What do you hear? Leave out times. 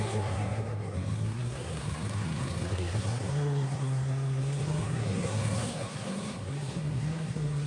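Several demolition-derby truck engines revving, loud and overlapping. Their pitch rises and falls as the drivers work the throttles while pushing through the mud.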